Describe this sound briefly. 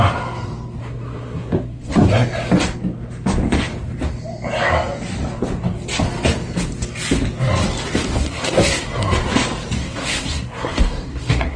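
Two men breathing hard and grunting with effort as they carry a heavy wooden aquarium stand, with short knocks and bumps from the cabinet as it is moved.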